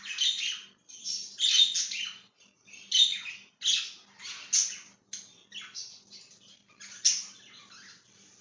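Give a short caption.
A flock of budgerigars chirping and squawking, many short calls overlapping one another throughout, with brief lulls.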